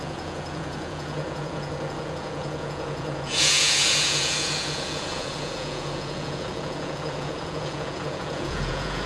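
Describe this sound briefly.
NT100 diesel railcar idling.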